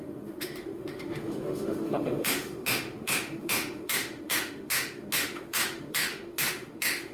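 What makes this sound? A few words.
hammer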